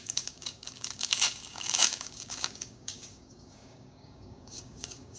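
Wrapper of a trading-card pack crinkling and tearing as it is opened, dense for about the first three seconds, then sparser rustles and clicks as the cards are handled.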